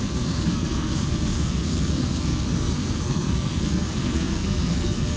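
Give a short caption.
Marinated chicken breasts sizzling on a flat-top griddle, an even hiss over a steady low rumble that does not let up.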